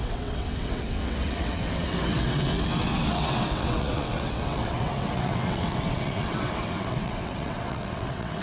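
A heavy vehicle passing by: a steady low hum under a wash of running noise that grows louder to a peak around three seconds in, then slowly fades.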